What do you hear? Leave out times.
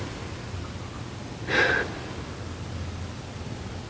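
A woman crying: three short sobbing breaths.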